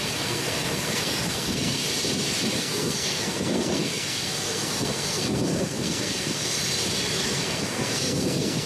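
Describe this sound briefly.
Union Pacific freight train rolling past with a steady low rumble that swells and fades unevenly.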